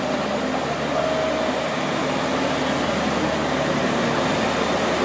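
Kiha 47 diesel railcar's engine running steadily as the train starts pulling out, heard from inside the car, growing a little louder toward the end.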